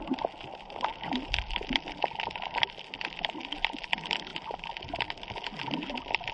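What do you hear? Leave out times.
Underwater sound picked up by a camera held just below the surface over a coral reef. A steady hiss carries dense fine crackling, with gurgling and sloshing of water around the camera and a few dull thumps.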